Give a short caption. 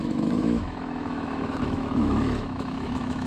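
Yamaha YZ250 two-stroke dirt bike engine being ridden hard on a tight trail. It revs up and drops back again and again.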